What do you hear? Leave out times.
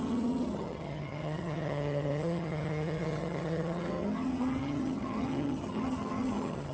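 Snowmobile's two-stroke engine under throttle, its pitch rising and falling again and again as the rider works the throttle through the snow.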